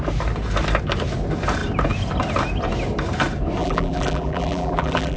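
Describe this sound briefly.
Small clicks and scrapes of a bolt being turned in by hand at a car's headlight mounting.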